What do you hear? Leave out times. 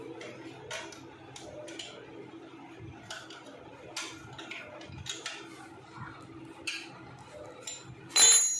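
Metal hand tools clicking and clinking as an open-end spanner works a bolt at the rear of a motorcycle, with scattered light knocks.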